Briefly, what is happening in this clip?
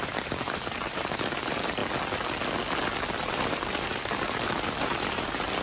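Torrential rain pouring down steadily onto a street and bridge, with the low running of cars and a bus in slow traffic on the wet road underneath.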